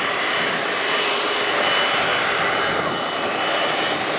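Jet airliner engines running, a loud steady rush of noise with a faint high whine.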